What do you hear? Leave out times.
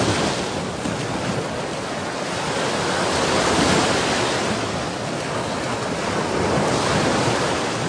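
Small surf waves breaking and washing up a sandy beach.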